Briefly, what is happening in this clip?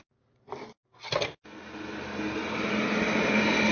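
Roborock S7+ auto-empty dock running its suction fan to empty the robot vacuum's dustbin.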